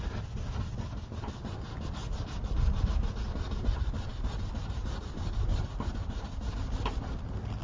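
600-grit sandpaper rubbed by hand over a wet plastic headlight lens in quick back-and-forth strokes, several a second, sanding off yellowed oxidation and small spots.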